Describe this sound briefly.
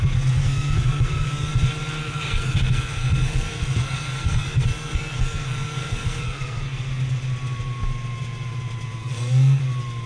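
Snowmobile engine running at a steady pitch, recorded by a helmet-mounted camera, with rushing wind and track hiss and frequent knocks as the machine rides over bumpy snow.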